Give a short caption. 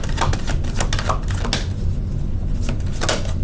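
A deck of oracle cards being shuffled and handled by hand.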